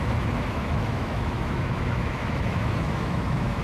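Road traffic: cars driving through an intersection, a steady rumble of engines and tyres.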